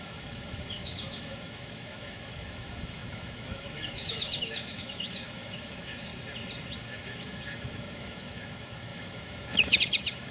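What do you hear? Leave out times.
Steady insect chirping.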